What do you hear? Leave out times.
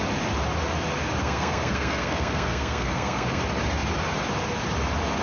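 Steady rushing noise with a low hum from fans moving air, unchanging throughout.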